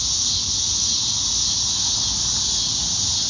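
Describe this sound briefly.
A chorus of cicadas singing.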